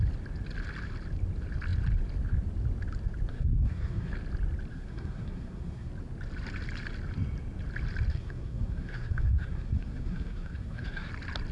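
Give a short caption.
Shallow water splashing and sloshing in uneven surges as a hooked bonefish is played and brought in at the angler's feet, with low thumps of wind or handling on the microphone.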